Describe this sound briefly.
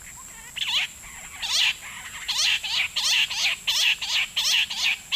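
Bush quail calling.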